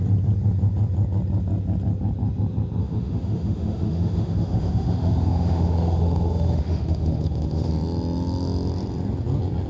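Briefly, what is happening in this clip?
Mazda rotary-engined cars driving slowly past one after another in a parade, their rotary engines running at low revs with a rapid pulsing note that swells as each car passes.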